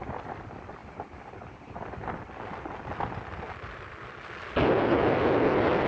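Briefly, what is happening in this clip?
Strong coastal wind buffeting the microphone, gusty and crackling.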